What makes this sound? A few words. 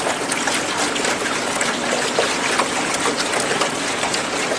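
water lapping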